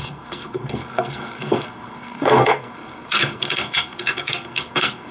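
Small metal clicks and taps as a screw is fitted by hand into the joint between the light arm and the metal stand arm of a stencil-exposure light stand, with one louder knock about two seconds in and a quick run of clicks after it.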